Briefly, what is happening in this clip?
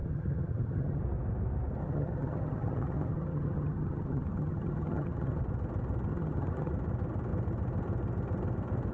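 Motorcycle engine running steadily under way, its pitch shifting a little now and then.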